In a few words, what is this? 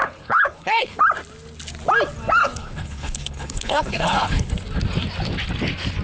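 dog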